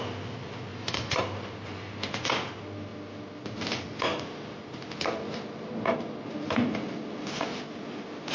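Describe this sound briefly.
Kitchen knife slicing an onion on a bamboo cutting board.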